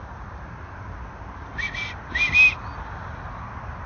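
Two short whistles, the second louder and ending a little higher, given as whistle commands to a herding sheepdog working sheep.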